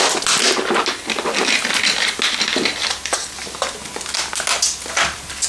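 A thin plastic drinks bottle crinkling and crackling as it is handled and squeezed, with a few sharp clicks about half a second in.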